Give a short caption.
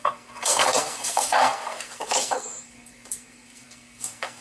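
Electrical cable and a hand stripping tool being handled as a cable end is stripped.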